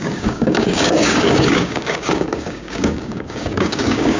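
Cardboard mini-helmet box being torn open and handled, with paper tearing and packaging crinkling, loudest about a second in.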